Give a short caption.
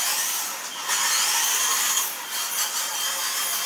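Homemade RC tractor's electric drive motors and gearbox whirring like a small drill as it is driven across a wooden floor.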